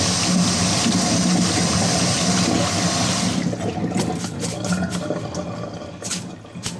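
Kitchen tap running hard onto rice in a metal mesh sieve as the rice is washed, shutting off about three seconds in. Then water drips and splashes into the stainless steel sink as the sieve is tipped and drained.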